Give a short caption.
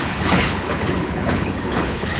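Freight train cars rolling past: a steady rumble of wheels on the rails.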